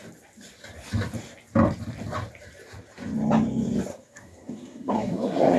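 Alabai (Central Asian Shepherd) puppies squabbling over a food bowl: one sharp snap about one and a half seconds in, then two bouts of growling, the second near the end.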